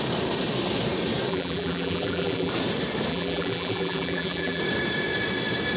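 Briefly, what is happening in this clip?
Indian Railways LHB passenger coaches rolling past a platform, with a steady rumble and clatter of steel wheels on the rails.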